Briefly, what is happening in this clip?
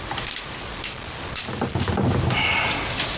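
Bolts being backed out of a 4L80E transmission's pressure switch manifold: a string of short metallic clicks and clinks from hand tools and bolts.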